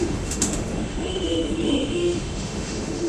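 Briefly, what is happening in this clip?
A flock of Satin fancy pigeons cooing, several birds at once, so the low calls overlap and run on without a break.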